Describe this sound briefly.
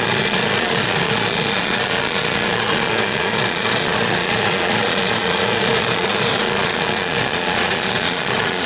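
Steady drone of running machinery, with a constant humming note over a low, wavering throb and a faint even hiss.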